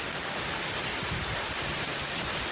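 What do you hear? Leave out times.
Heavy rain falling steadily on trees and a paved driveway: a dense, even hiss that holds constant throughout.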